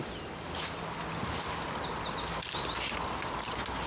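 Water trickling steadily from a small spring in a rocky channel, with short chirps and a few sharp clicks over it in the second half.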